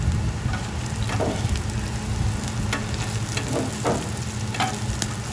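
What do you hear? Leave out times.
Seafood and green onion pancake (haemul pajeon) sizzling as it fries in oil on a griddle, over a steady low hum.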